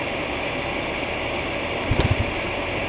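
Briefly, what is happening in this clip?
Steady mechanical hum from a stopped KTM dirt bike, with a few short knocks scattered through it.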